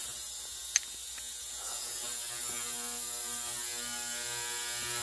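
Ultrasonic cleaner running: a steady buzzing hum made of several steady pitches. A single light click about half a second in.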